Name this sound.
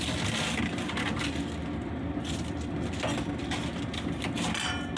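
knife chopping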